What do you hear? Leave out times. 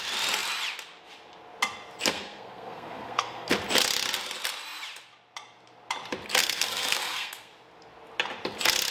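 A power tool running.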